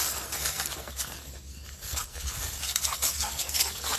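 A bird dog panting, over a low steady rumble.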